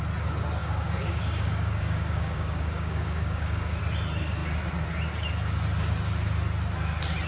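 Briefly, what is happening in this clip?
Outdoor ambience: a steady high-pitched insect drone over a constant low rumble, with a few brief scratchy sounds.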